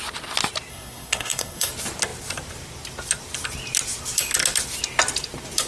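Sharp, irregular metal clicks and clinks from hand work at a metal lathe, as a part is set up in the lathe's three-jaw chuck; a dozen or so separate taps, the loudest about one and a half seconds in and around three and a half to four and a half seconds in.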